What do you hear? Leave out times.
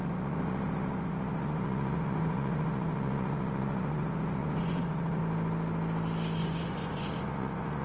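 Old Frick circular sawmill running with its saw blade spinning free, a steady hum from the engine and flat belt drive.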